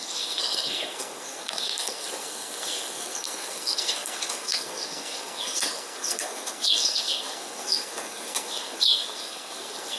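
House sparrows chirping at a birdbath, with short chirps scattered through, wing flutters as birds come and go, and a couple of sharp clicks.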